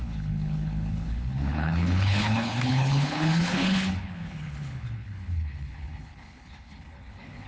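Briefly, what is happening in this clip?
A motor vehicle drives past.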